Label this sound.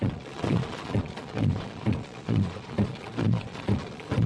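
rain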